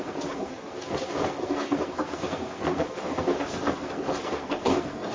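Samsung Eco Bubble front-loading washing machine turning its drum, wet laundry tumbling and sloshing with a run of irregular soft knocks.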